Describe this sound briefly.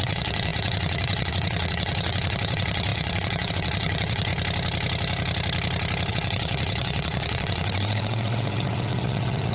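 Mud truck's 383 stroker small-block Chevy V8 idling close to its side-exit exhaust with an even pulsing beat, running on seven of its eight cylinders after losing spark to one.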